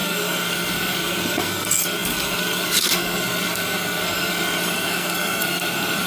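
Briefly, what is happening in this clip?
Scattered small plastic clicks and taps as the white plastic housing of a Sonoff S20 smart plug and its wiring are handled and fitted together, over a steady hiss.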